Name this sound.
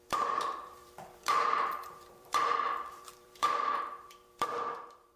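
froe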